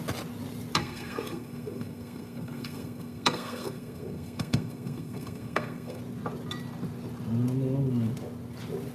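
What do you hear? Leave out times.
Pancakes sizzling in nonstick skillets.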